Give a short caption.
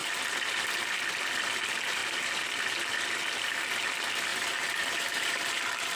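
Two whole fish pan-frying in shallow oil in a nonstick pan, sizzling steadily with fine crackles.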